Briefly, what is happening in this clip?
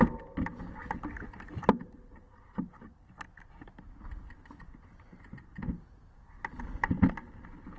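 Bicycle on a leaf-covered dirt trail, heard from a camera mounted on the bike.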